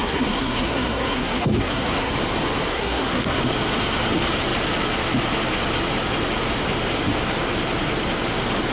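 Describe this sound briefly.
Steady hum of a car engine idling, with a dozen or so irregular, short low thumps through it.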